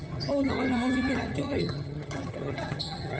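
Basketball bouncing on a court during a game. A man's voice calls out about half a second in and holds for nearly a second.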